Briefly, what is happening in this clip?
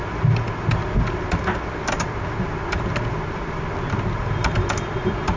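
Typing on a computer keyboard: irregular keystrokes.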